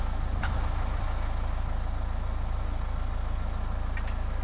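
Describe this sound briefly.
Strong storm wind buffeting the microphone: a steady deep rumble under a hiss of moving air.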